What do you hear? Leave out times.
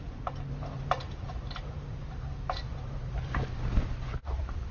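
Light, irregular metallic clicks and taps from hand work on an aluminum skid plate: a bar clamp being slid into line and bolts being started by hand, under a low steady hum.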